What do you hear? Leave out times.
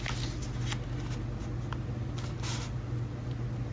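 Paper crafting at close range: washi tape being torn and pressed down, and photocards and paper pages rustling and tapping under the hands.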